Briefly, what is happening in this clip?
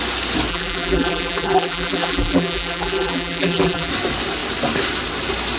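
Ground beef, onion, bell pepper and tomato sizzling in a granite-look nonstick skillet while a wooden spatula stirs and scrapes through them, with a few sharper clacks of the spatula against the pan.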